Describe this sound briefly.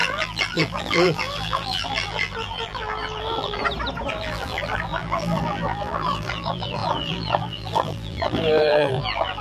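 A flock of chickens clucking.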